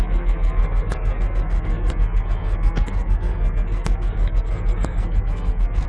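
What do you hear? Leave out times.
Diesel-electric locomotive engine (PKP class SU46) running with a fast, even throb as the locomotive moves slowly during shunting, with faint ticking over it.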